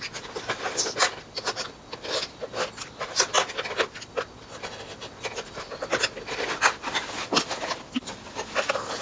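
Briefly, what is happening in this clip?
Small scissors snipping packaging ties and tape with scattered sharp clicks, and plastic packaging rustling and crinkling as a doll is freed from its box.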